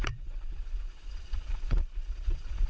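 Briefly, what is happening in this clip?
Mountain bike ridden fast over a rooty dirt singletrack, heard from a mic on the bike or rider: a steady low rumble, with frequent sharp knocks and rattles as the bike jolts over roots and rocks.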